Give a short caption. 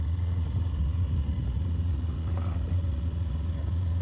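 Small outboard motor on a Compac 16 sailboat running steadily under way, a constant low hum.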